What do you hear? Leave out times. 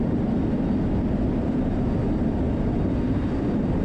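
Steady, loud rush of slipstream and engine noise aboard a C-130J Super Hercules flying with its rear ramp open. Its four turboprops run evenly under the wind, with a faint steady whine above.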